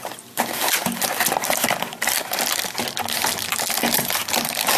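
Thin plastic bag (LDPE) crinkling and crackling irregularly as a handheld GPS receiver in it is handled and pulled from its cardboard box insert, starting about half a second in.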